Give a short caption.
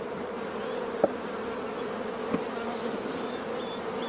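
Honeybee colony in an open hive humming steadily, with a few sharp clicks of the hive tool and wooden frames being worked.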